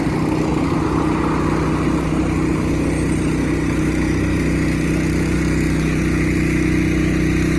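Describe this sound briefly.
Gusty wind rumbling on the microphone.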